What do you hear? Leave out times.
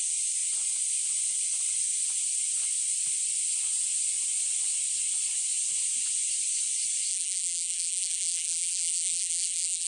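A chorus of cicadas making a steady, high-pitched buzz.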